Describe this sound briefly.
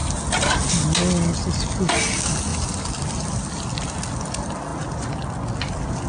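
Fish sizzling on a charcoal grill, with a few sharp pops and crackles from the fire.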